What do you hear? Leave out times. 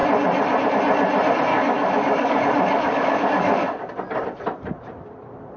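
Cummins Big Cam III NTC-400 inline-six diesel running steadily shortly after a cold start.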